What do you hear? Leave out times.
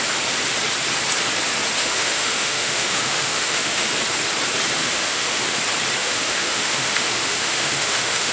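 Steady, even hiss of water.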